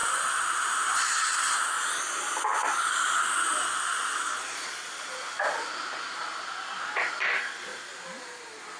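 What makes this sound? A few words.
dental suction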